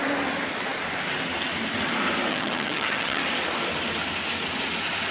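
A Hornby 00 gauge model train running along the track, its coach wheels rolling over the rails with a steady rushing rattle.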